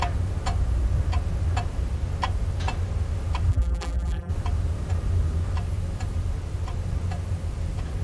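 Pendulum wall clock ticking in an uneven tick-tock rhythm, about two ticks a second, over a low steady hum.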